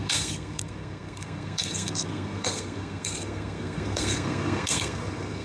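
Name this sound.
fork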